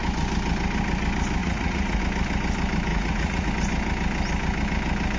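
Engine of a truck-mounted borewell rig running steadily at a fast, even low pulse while it powers the mast that lifts the pipe and submersible pump out of the bore.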